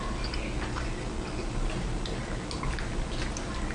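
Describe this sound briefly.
A man chewing a mouthful of soft pretzel, with scattered small clicks and smacks of the mouth.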